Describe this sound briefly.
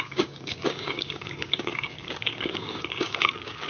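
Close-miked eating sounds: two people biting and chewing fried chicken fingers and toast, with dense, continuous crunching.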